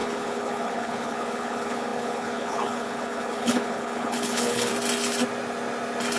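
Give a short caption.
Electric arc welder crackling and hissing in four short bursts as welds are laid on a steel-tube door frame, over a steady electrical hum.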